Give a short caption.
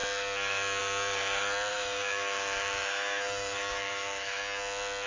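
Electric beard trimmer running continuously with a steady buzz, its pitch wavering slightly now and then.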